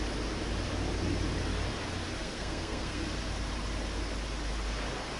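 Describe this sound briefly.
Steady background noise: an even hiss with a low rumble underneath, and no distinct hoofbeats or other events standing out.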